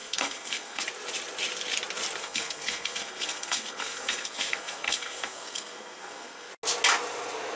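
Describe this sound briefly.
Gloved hands tossing soy-marinated chicken wing pieces in a metal bowl: irregular wet slaps and knocks of meat against the bowl.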